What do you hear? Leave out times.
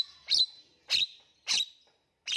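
A caged Javan myna (jalak kebo) calling without pause in a long string of short, sharp notes.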